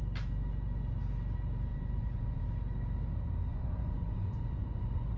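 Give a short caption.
Bangkok Airport Rail Link train at a station stop.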